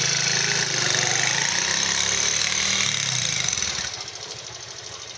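The single-cylinder four-stroke engine of a Honda Magna 50 fitted with a Daytona bore-up cylinder kit, held loud at high revs, then dropping back to a quieter, steady low idle near the end.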